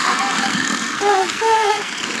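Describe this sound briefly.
A young child's high-pitched voice, wavering calls and babble without clear words, over a steady whir from a battery-powered light-up toy car running along its track.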